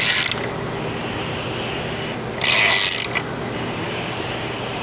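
Hand ratchet turning the crankshaft of an assembled LS short block over, giving two short bursts of rapid ratchet clicking about two and a half seconds apart.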